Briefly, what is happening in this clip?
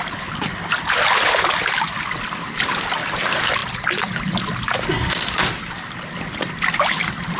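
Water trickling and running through a breach in a beaver dam, with irregular splashes and knocks as debris is worked loose from the dam.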